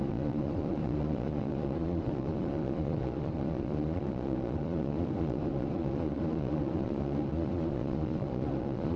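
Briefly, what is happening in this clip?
Boeing 737-700 cabin noise in flight: a steady, loud drone of the CFM56-7B engines and rushing airflow heard through the fuselage, with a faint steady hum above it.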